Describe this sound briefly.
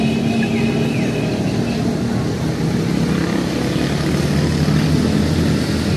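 A steady low mechanical hum, like an engine running, with a few faint high chirps over it.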